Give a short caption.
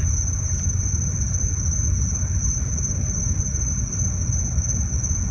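Crickets trilling steadily in one high, unbroken note, over a low steady rumble.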